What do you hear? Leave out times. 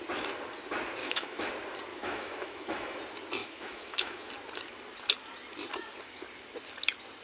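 Close-up eating sounds: chewing and lip-smacking with many short, sharp wet mouth clicks, and fingertips gathering rice on a steel plate.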